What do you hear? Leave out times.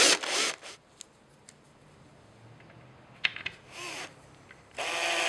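Power drill running in short bursts.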